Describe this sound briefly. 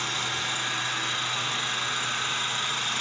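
Ward 3DB capstan lathe running with a steady mechanical hum and whine.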